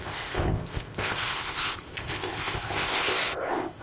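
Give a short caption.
Packaging being pulled off the back of a waffle maker.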